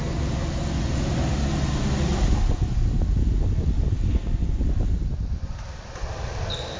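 Low rumbling wind noise of moving air buffeting the microphone, swelling in the middle and easing off near the end. A brief high squeak sounds near the end.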